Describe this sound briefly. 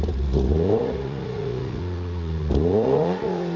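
Toyota GT 86's 2.0-litre flat-four boxer engine breathing through a Milltek sport exhaust, revved in a series of quick blips that rise and fall sharply.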